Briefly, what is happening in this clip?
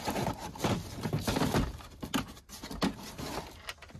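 Hard plastic tool cases being shifted and knocked about on a van floor: a string of irregular clunks and knocks, ending with a case lid being opened.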